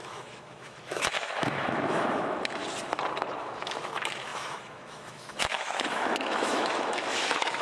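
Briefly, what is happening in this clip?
Ice hockey shooting drill on a rink: skate blades carving and scraping the ice in repeated swells, with many sharp cracks of sticks striking pucks and pucks hitting the ice and the goalie.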